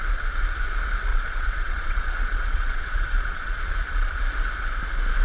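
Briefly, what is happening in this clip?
Fast, shallow river current rushing and gurgling steadily over rocks, with a constant low rumble underneath.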